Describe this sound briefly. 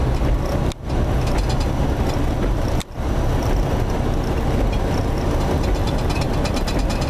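Steady engine and road rumble heard from inside a vehicle cab moving at highway speed. The sound cuts out briefly a few times.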